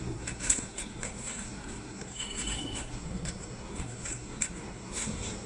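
Plastic 4x4 Rubik's cube clicking as its layers are twisted by hand: short, irregular clicks a few times a second over a steady low background noise, one sharper click about a second in.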